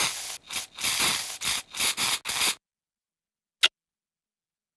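Scratchy scribbling strokes of a pen drawing a handwritten title, about seven quick strokes in the first three seconds, then one short click about a second later.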